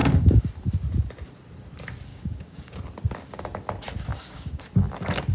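Handling of a hardcover picture book: rustling with scattered knocks and clicks as a page is turned, a louder bump at the start.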